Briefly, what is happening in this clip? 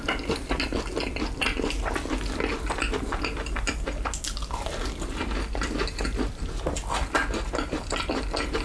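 Close-miked chewing of a strawberry fat macaron: a dense run of small sticky clicks and smacks, with soft crunching of the macaron shell.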